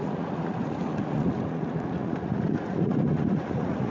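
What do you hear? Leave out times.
Patrol cars in a slow procession driving past close by, a steady sound of engines and tyres on the road.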